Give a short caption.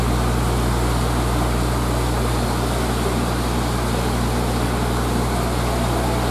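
Steady electric hum with a low even drone and a constant hiss, unchanging throughout, as from the holding tank's pump and aeration equipment running.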